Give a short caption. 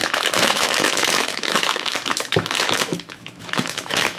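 Blind-box toy packaging being handled and opened by hand.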